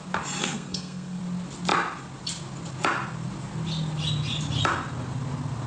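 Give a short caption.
Kitchen knife chopping food on a wooden cutting board: about half a dozen sharp knocks at uneven intervals, over a low steady hum.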